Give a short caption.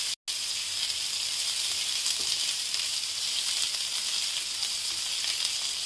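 Chopped onions and whole spices sizzling in hot oil in a frying pan, a steady frying hiss, as the onions are sautéed toward golden brown.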